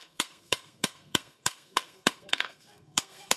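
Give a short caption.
A hand hammer strikes a steel knife blade, cut from a tractor disc, on a small post anvil.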